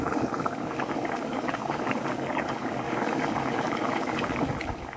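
Aluminium pot at a hard, foaming boil on a gas stove: dense bubbling with many small pops. It cuts off suddenly just before the end.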